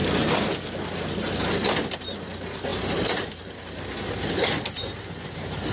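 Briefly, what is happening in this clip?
Jones small square baler running while baling straw: a steady mechanical clatter of its chain drives and moving parts.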